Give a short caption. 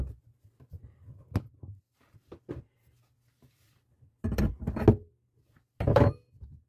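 Intermittent handling noise in a cramped under-sink cupboard: a burst of rubbing and knocking, a couple of single sharp clicks.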